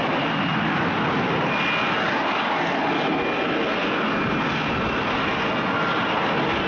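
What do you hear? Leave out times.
Lockheed Martin F-35B in a hover: its F135 jet engine and shaft-driven lift fan running in a steady, loud roar with a faint high whine.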